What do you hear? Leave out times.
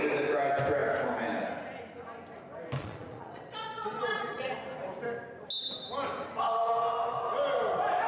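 A basketball bouncing on a hardwood gym floor amid indistinct chatter and shouts from spectators and players, echoing in a large hall.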